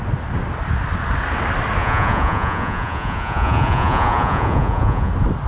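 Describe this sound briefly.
Wind buffeting the microphone of a camera on a moving bicycle.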